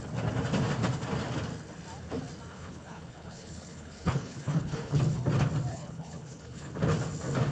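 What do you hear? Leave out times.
Caterpillar 329 hydraulic excavator digging into a rocky earth bank: its diesel engine runs with a steady low drone that swells repeatedly as the hydraulics take load, over frequent knocks and clatter of rock and soil from the bucket.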